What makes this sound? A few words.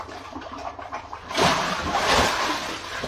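fish splashing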